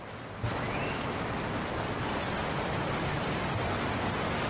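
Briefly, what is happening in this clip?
Steady outdoor background noise, an even hiss, with a few faint short high chirps.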